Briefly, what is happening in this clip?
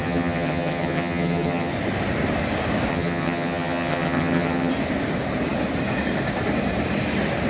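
A freight train of autorack cars rolling past at close range: a loud, steady rumble of steel wheels on the rails.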